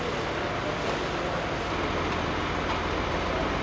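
Steady running noise. From about two seconds in, a fire truck's diesel engine idles underneath it with a low, even drone.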